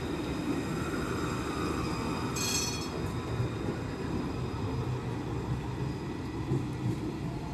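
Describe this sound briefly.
Tram running on street track.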